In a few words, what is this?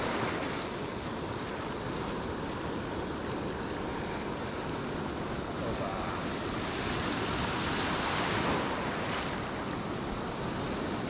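surf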